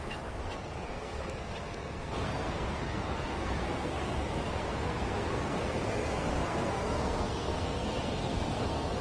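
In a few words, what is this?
spillway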